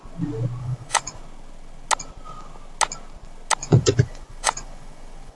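Computer mouse clicking: about seven sharp single clicks at irregular gaps of roughly a second, with a quick cluster of clicks about four seconds in.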